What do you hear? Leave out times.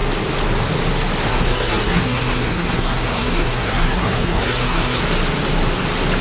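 Steady rush of churning water and wind along the side of a moving ferry, with a low, even engine hum underneath.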